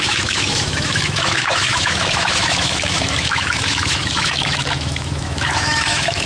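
Water from a garden hose pouring and trickling into a plastic basin, with splashing as a baby monkey is dipped in the water and lifted out.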